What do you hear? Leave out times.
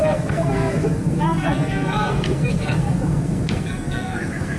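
Players' voices calling and talking on a sand volleyball court, with sharp slaps of hands striking a volleyball several times.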